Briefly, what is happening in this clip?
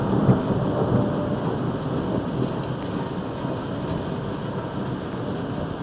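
Low rolling thunder dying away slowly under steady rain.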